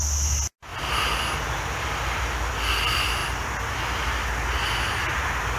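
Summer woodland insect chorus, a steady high buzz of crickets, over a low rumble. The chorus cuts off abruptly under a second in. After that, the low rumble continues with three short high chirps about two seconds apart.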